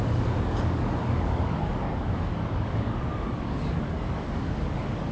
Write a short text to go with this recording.
Santa Monica Boulevard, West Hollywood, Street Cafe around noon; Zoom Recorder H2N